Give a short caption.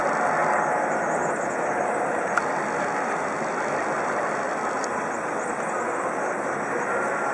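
Steady hum of city street traffic and vehicle noise, with no distinct events standing out.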